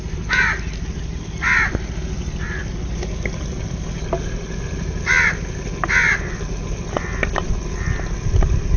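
A crow cawing, four loud caws in two pairs about four seconds apart, with a few fainter caws between. Near the end come several light knocks of a wooden spoon against the plate and clay pot as paste is scraped in.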